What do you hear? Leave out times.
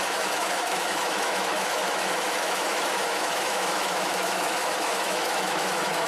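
1K62 screw-cutting lathe running at a steady, even level, its spindle and gearbox turning while the cutter works a bar of hex stock.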